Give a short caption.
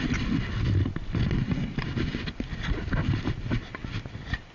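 A horse walking up a rocky trail and stone steps: irregular clops and scrapes of its hooves on rock.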